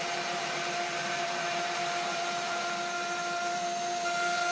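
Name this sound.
power tool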